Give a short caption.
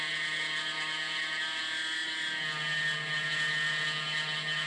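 Sieg X2 mini mill's 3/4 inch high speed steel end mill cutting mild steel at about 2500 RPM on a light finishing pass, a steady whine of many tones over the hiss of the coolant spray.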